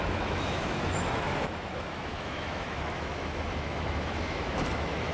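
Steady road traffic noise with a low rumble, dropping a little in level about one and a half seconds in, with a single short knock near the end.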